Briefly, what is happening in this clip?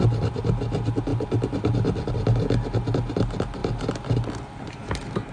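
Cotton swab wet with cleaning solvent scrubbing a CD player's circuit board, a quiet, fast, irregular scratching.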